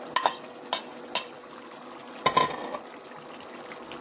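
A metal spoon scrapes green chillies off a plate and knocks against the rim of an aluminium pot, giving several sharp clacks in the first three seconds, the loudest about two and a half seconds in. It then stirs through a simmering keema curry, which keeps up a faint steady hiss.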